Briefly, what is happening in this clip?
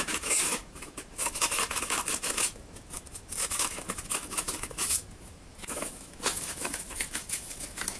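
Small scissors snipping a row of slits into a folded sheet of paper, a quick series of short cuts in runs with pauses between, plus the rustle of the paper being handled and folded. The sounds are faint.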